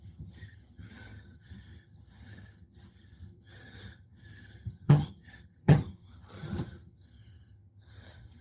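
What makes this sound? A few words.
breathing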